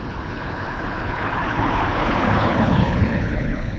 Sound effects > Vehicles
Car 2025-10-27 klo 20.12.59
Sound recording of a car passing by. Recording done next to Hervannan valtaväylä, Hervanta, Finland. Sound recorded with OnePlus 13 phone. Sound was recorded to be used as data for a binary sound classifier (classifying between a tram and a car).
Car, Field-recording, Finland